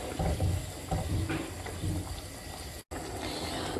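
Wooden spoon stirring simmering risotto in a granite-effect pan: soft, irregular scrapes and low bubbling. There is a brief dropout to silence about three seconds in.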